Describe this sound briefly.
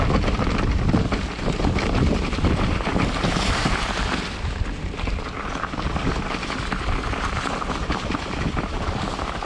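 Mountain bike descending a dirt trail covered in dry fallen leaves: wind buffeting the microphone, tyres rushing through the leaves and the bike clattering over bumps.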